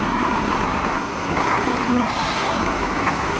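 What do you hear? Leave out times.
Heavy diesel engine of earthmoving machinery running steadily.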